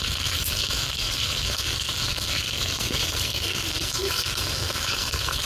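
Chicken and chicken skin frying in hot oil: a steady sizzle with many small crackles and pops.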